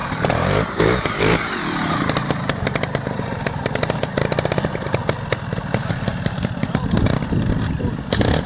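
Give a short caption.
Trials motorcycle engine blipping and revving up and down as the bike is ridden slowly over rocks, with clatter on the stone.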